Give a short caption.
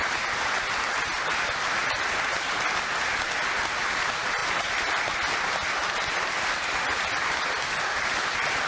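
Sustained applause from a chamber full of standing parliament members clapping steadily, without a break or a swell.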